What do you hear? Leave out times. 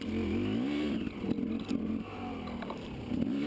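Dirt bike engine revving up and down repeatedly while riding a rough trail.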